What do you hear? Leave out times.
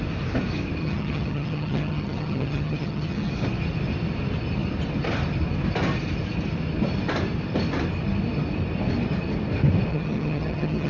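Passenger train coach rolling slowly, heard from its window: a steady rumble of wheels on track with a continuous high-pitched wheel squeal, and irregular clicks and knocks as the wheels cross rail joints and points.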